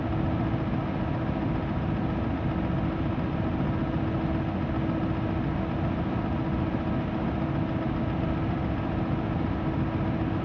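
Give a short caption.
Electric fan running steadily: a deep, even rush of air with a steady motor hum under it, used as brown noise to mask outside sounds.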